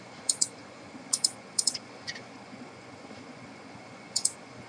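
Computer mouse clicking faintly: several short clicks, mostly in quick pairs, in the first two and a half seconds, then one more pair near the end.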